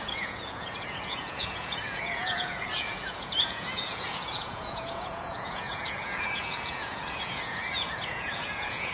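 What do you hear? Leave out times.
Many birds chirping and calling throughout, their short notes coming thick and fast, over the steady rush of a waterfall.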